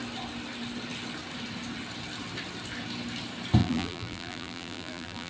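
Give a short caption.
A steady rushing background noise.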